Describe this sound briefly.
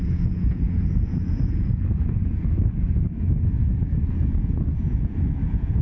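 Cabin noise inside a moving microbus: a steady, loud low rumble of engine and tyres on the road.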